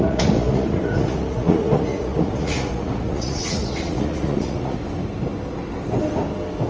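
Interior running noise of a Kawasaki–CRRC Sifang C151B metro train, heard from inside the carriage as it comes into a station: a steady rumble with rail clicks and a faint steady whine, and a short hiss near the end.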